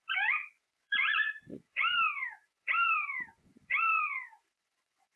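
Alexandrine parakeet calling: a few short, quick call notes, then three drawn-out calls about a second apart, each falling in pitch.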